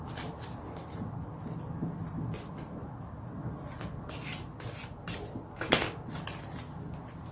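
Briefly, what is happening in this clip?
A tarot deck being shuffled by hand, packets of cards dropped from one hand into the other: a faint run of irregular card flicks and taps.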